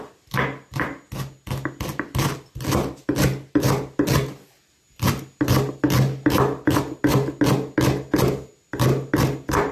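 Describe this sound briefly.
Kitchen knife slicing a leek into rings on a wooden cutting board.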